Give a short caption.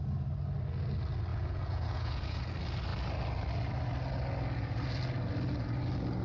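Motorboat engine running steadily at speed.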